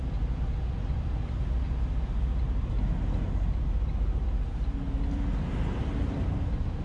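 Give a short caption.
Semi truck's diesel engine running, heard inside the cab as the truck moves slowly.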